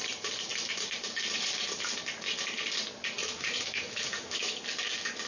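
Mustard and cumin seeds sizzling in hot oil, with many quick sharp pops and crackles as the mustard seeds splutter. This is the first stage of an Indian tempering (oggarane/tadka).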